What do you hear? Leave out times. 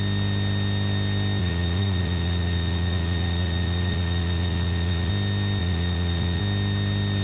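Steady electrical mains hum with a faint hiss and a few thin, high, steady whining tones above it, unchanging throughout; no other sound.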